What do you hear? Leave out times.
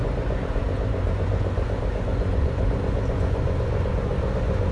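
Diesel engine of a 90 m training ship running steadily as it passes close by.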